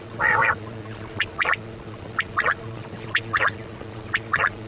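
Quail calling: a short, lower call first, then a sharp three-note phrase repeated about once a second, five times, over a steady low hum.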